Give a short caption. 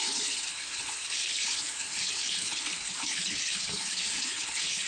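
Water from a tap running into a sink while hands are washed, a steady splashing with scattered small clicks and splashes.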